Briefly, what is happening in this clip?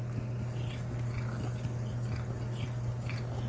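Norwegian Forest Cat grooming right beside the microphone: scattered short wet licking clicks over a steady low rumble.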